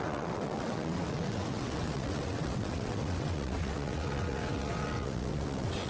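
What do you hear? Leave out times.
Steady roar of rushing floodwater.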